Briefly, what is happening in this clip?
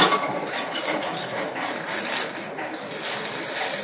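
A thin metal spatula scraping and clicking against a cast-iron pancake pan as small pancakes are loosened and flipped: a few light scrapes and taps.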